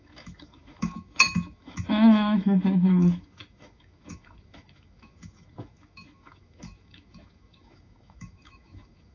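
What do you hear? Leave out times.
Metal fork clinking and scraping against a glass bowl while scooping salad, with soft close-up chewing.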